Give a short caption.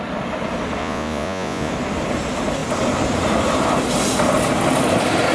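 EF65 electric locomotive hauling a container freight train past at close range, the sound rising as it approaches.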